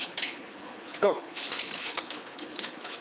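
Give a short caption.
Shih Tzu's claws clicking and skittering on a hardwood floor in quick, irregular taps as the dog jumps and scrambles.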